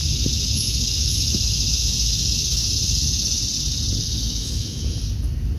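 Steady high-pitched insect drone, cutting off near the end, over a low rumble.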